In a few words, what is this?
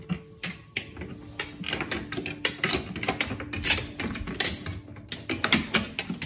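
cat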